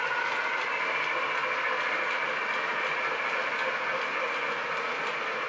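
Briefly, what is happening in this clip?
O-gauge model train running on metal three-rail track: a steady rolling whir with a constant motor hum and a few faint clicks.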